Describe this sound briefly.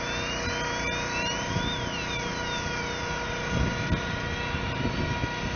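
Engine-driven smoke ventilation fan running steadily, used to clear smoke from the building. It gives a constant whine of several steady tones.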